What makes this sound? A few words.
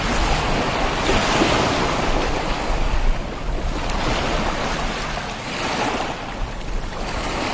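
ocean waves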